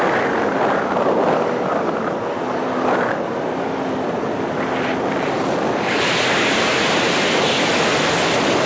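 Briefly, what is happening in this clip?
Wind rushing and buffeting over the microphone of a roof-mounted camera on a 4x4 driving across sand dunes, gusting harder in places. The vehicle's engine runs faintly underneath.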